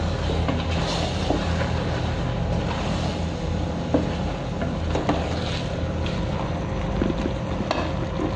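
Wooden spoon stirring mushrooms and chicken intestines in a hot stainless-steel pot, with a steady sizzle and a few sharp clicks of the spoon against the pot. A steady low hum runs underneath.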